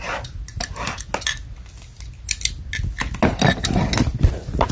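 Plastic wrap and cardboard being crinkled, snipped and torn open on a trading-card box: quick crisp rustles and clicks, sparse at first and busier and louder from about three seconds in.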